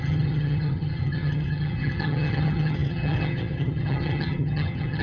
Mill Ln, Kirkby Stephen, UK - Wire Fence and a stick
Barcus Berry contact mic stuck on a wire fence. My daughter walking starting about 30m away trailing a stick along the fence towards the mic, then walking away again.